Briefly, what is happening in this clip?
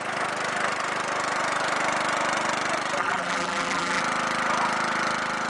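1991 Murray 12 hp lawn tractor engine idling steadily.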